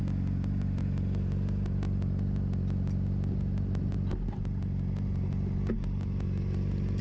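Sport motorcycle engine idling steadily at a constant pitch, with a quick, even light clicking over it.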